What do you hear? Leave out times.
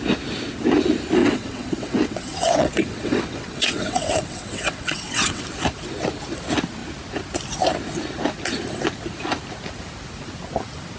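A person chewing powdery ice chunks, with many sharp, irregular crunches.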